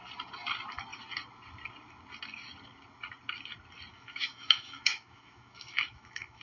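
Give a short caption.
Close-up eating sounds: chewing a sub sandwich and handling it on its paper wrapper, as irregular small clicks and crackles.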